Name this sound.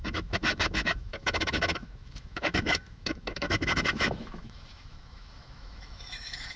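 angle grinder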